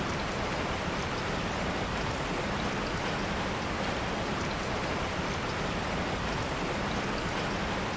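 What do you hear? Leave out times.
Steady, loud rainfall: an even, unbroken hiss of rain falling on surfaces.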